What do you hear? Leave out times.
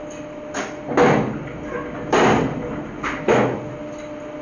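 Label platen press running with a steady hum.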